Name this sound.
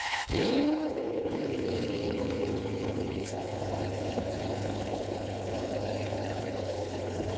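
car engine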